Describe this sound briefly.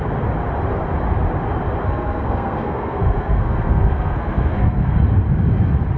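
Antonov An-124's four Progress D-18T turbofan engines running as the freighter taxis, a steady jet rumble with a faint high whine over it.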